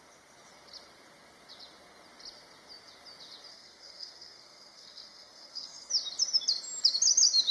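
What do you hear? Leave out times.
Eurasian wren singing: two loud, fast songs of rapid high trills and sharp notes.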